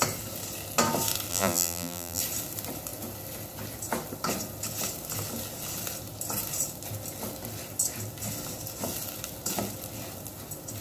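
A wooden spoon stirring rice grains in hot oil in a stainless steel saucepan, with irregular scrapes and knocks against the pan over a light sizzle: the rice being toasted until translucent for a pilaf.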